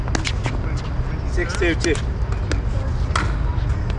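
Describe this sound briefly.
Pickleball rallies: sharp pops as paddles strike the hollow plastic ball, with quieter bounces on the hard court, coming in quick irregular series.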